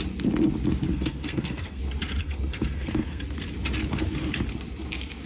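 Scattered light clicks and rubbing from fingers pinching and bending a bundle of silver-plated copper wires around a stone.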